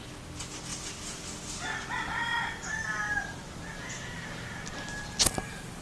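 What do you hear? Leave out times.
Budgie scratching about in seed inside a plastic hanging seed cup.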